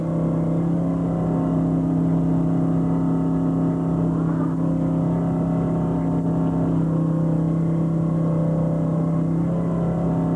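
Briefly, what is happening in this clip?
A fishing trawler's engine and deck machinery running steadily: a constant low drone with a strong, even hum, whose upper tone shifts slightly a couple of times.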